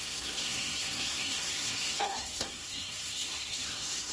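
Cheese-filled naan sizzling steadily on a hot flat-top griddle under a grill press, with a brief scrape and knock about two seconds in.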